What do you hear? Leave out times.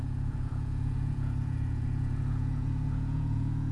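Motorcycle engine running steadily at low speed, heard from the rider's seat.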